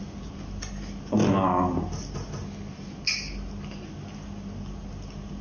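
A short vocal sound from the man about one and a half seconds in, then a single sharp click as he handles a bottle of hot sauce about three seconds in, over a steady low hum.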